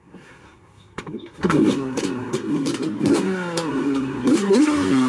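A Yamaha Banshee 350's two-stroke twin engine with Toomey T5 pipes is kick-started and catches on the first kick about one and a half seconds in. It is then blipped several times, the revs rising sharply and falling back between blips.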